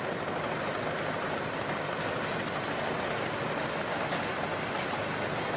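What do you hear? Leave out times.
Bucyrus-Erie 15B cable backhoe travelling on its crawler tracks.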